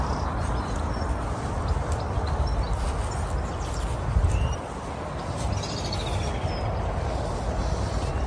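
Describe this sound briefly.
Outdoor ambience: a steady low rumble and hiss of background noise, with a few faint bird chirps now and then.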